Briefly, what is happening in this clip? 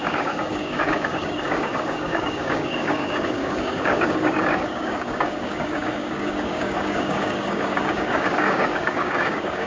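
Steam traction engine driving, its gears and running gear clattering steadily.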